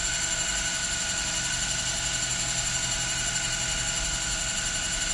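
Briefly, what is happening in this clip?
Small cue-repair lathe motor running with a steady whine.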